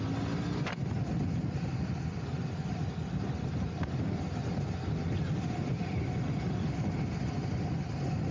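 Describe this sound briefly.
Steady engine and road noise from a moving vehicle, heard from on board.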